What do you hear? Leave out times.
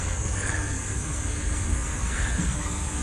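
Steady low rumble of outdoor background noise with a faint steady high hiss above it.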